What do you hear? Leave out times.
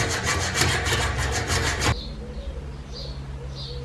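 Hand file rasping back and forth on the steel jaws of a rusty antique French adjustable wrench, in several short stretches of quick, regular strokes.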